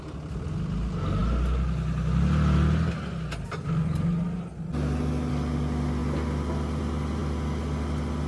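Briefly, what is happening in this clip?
UD dump truck's diesel engine running hard to drive the hydraulic hoist as the loaded bed tips up and dumps its soil.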